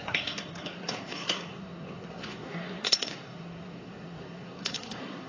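Sharp metallic clinks of a wrench and caster-wheel hardware being handled on a concrete floor: a few separate clinks, the loudest pair about three seconds in.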